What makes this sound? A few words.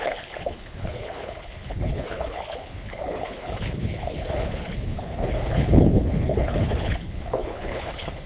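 water splashing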